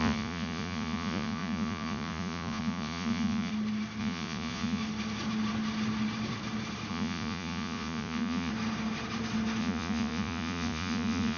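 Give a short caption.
Heavy farm diesels at work: a forage harvester chopping standing corn and tractors hauling silage trailers running steadily.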